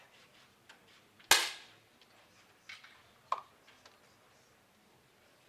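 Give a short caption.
Three 10 m air rifle shots from the firing line, each a sharp pop with a short reverberating tail.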